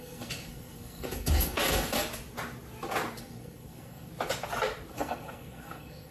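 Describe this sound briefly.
Kitchen handling noises.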